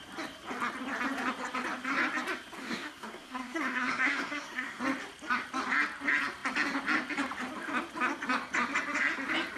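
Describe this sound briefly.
A flock of 40-day-old domestic ducks quacking without pause while they feed, with many short clicks of bills pecking at the food.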